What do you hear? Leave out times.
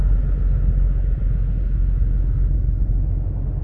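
Steady low rumble and hum of the ferry Hamayuu's engines and machinery, heard from the open deck.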